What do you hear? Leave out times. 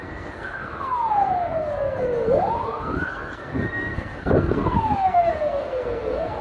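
Emergency-vehicle siren on a slow wail.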